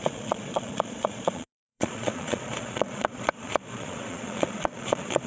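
Chef's knife chopping yellow bell pepper on a wooden cutting board: quick, even knife strikes about four a second, breaking off briefly about one and a half seconds in.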